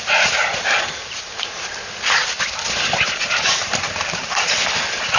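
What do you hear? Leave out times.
Footsteps and dogs' paws crunching through snow in an uneven scatter of crunches and light thumps.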